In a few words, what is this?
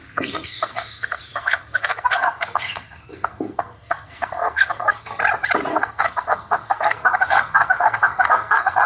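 partridge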